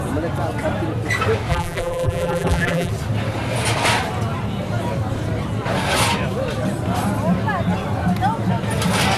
Place Jemaa El Fna, Marrakech, Maroc - Place Jemaa El Fna in the afternoon
During the day, snake charmers, people who shows their monkey, women who put henna on your hands, are in the place
Marrakesh, Morocco, 27 February, ~15:00